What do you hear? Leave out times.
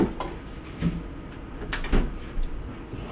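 A couple of sharp knocks.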